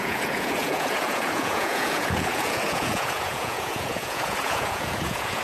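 Sea waves washing on the shore with wind buffeting the microphone, a steady rushing noise. A few sharp clicks come near the end.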